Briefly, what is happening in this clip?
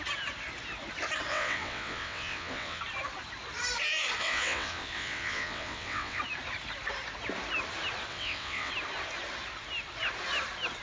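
A large flock of young Khmer native chickens clucking and peeping without a break, many short calls overlapping.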